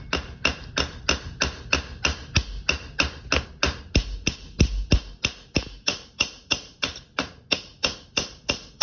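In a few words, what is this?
hammer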